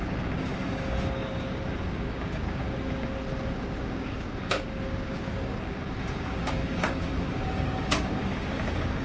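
Push-buttons on a railway crossing barrier control panel clicking a few times as the barrier is opened, over a steady rumble.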